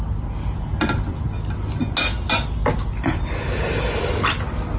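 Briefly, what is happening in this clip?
Close-up eating by hand from a stainless-steel plate: chewing and mouth sounds, with scattered sharp clicks and taps of fingers and food against the plate.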